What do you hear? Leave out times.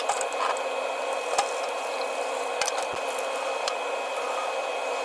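Lab glassware being washed by hand at a sink: a steady rush of tap water, with scattered light clinks of glass against a wire basket.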